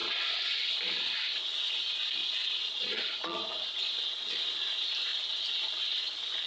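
Beef, tomatoes and spice masala sizzling in a karahi, with a steady high frying hiss, while a wooden spatula stirs and scrapes through it in short strokes every second or so.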